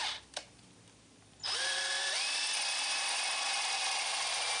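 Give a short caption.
Cordless drill-driver boring into a wooden board with a 25 mm spade bit.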